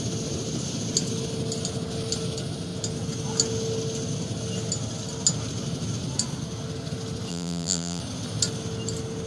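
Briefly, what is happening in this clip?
Steel burner and flame spreader of an MSR WhisperLite stove ticking and pinging as the hot metal cools. The clicks are sharp and irregular, a dozen or so.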